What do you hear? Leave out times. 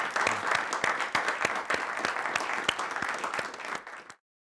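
Studio audience applauding, many hands clapping at once.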